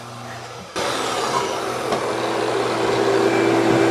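Festool TS 75 plunge-cut track saw running along its guide rail through an angled cut in a board, with dust extraction on its hose. It comes in suddenly about a second in as a steady hum with a hiss of cutting.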